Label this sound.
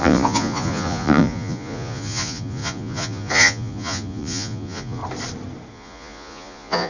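milling machine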